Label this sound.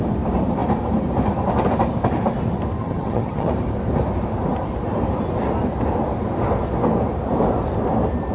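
train horn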